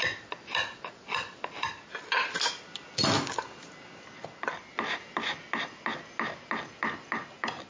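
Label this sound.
hand scraping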